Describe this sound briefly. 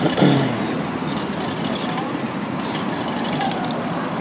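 Steady outdoor hum of distant road traffic.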